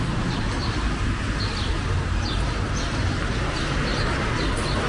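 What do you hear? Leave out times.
Town-street background.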